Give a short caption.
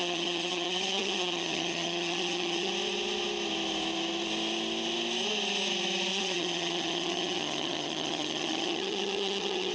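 Quadcopter's four SunnySky A2212 980KV brushless motors and 10-inch propellers whirring in flight, heard from the camera on board. The pitch wavers up and down as the throttle changes.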